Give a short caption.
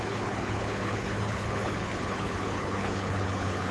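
Allis-Chalmers D19 tractor engine working hard under load, pulling a weight-transfer sled.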